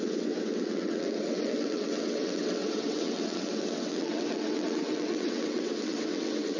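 An engine idling steadily, an even drone that holds the same pitch throughout.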